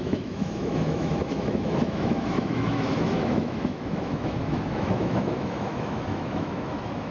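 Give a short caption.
TGV high-speed train pulling out slowly close by: wheels rolling and clacking over points and rail joints.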